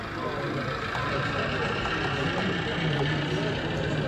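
DCC sound from a model industrial diesel shunter: a small engine running steadily at low revs with a faint wavering hum, played through the locomotive's onboard speaker.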